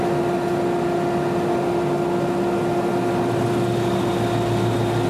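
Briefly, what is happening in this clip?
Shop dust collector switched on.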